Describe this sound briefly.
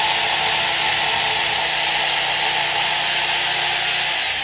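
Corded left-blade worm-drive circular saw.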